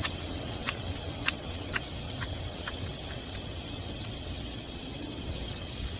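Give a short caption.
A steady, high-pitched insect chorus, with two runs of sharp, irregular taps from a knife chopping green chillies and coriander on a stone slab.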